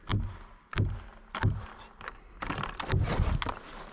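Axe head knocking a plastic felling wedge into a bucking cut in a log: three sharp strikes about two-thirds of a second apart, then a fourth about three seconds in, with some rustling between them.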